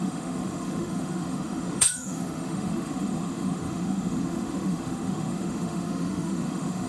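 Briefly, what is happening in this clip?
Hammer striking a hand-held chisel set on a red-hot square steel bar on an anvil: five widely spaced blows, each with a short bright metallic ring, cutting notches for a pineapple twist. A steady low drone runs underneath.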